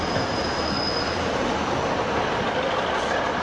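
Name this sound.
train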